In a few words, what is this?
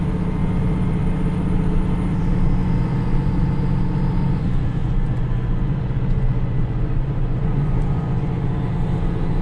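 diesel railcar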